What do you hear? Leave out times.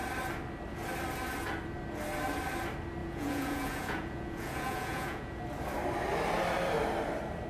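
Spyder II direct-to-screen inkjet printer printing onto a screen.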